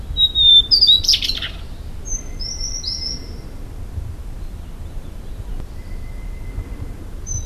272台灣宜蘭縣南澳鄉金洋村 - 翠峰湖步道-鳥1
Bird sounds recording by H4n in Taiwan